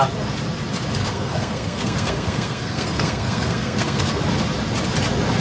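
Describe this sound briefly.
High-speed production printer running at its full rated speed, feeding printed sheets out onto the output tray in a steady, even mechanical run with a fine rapid patter.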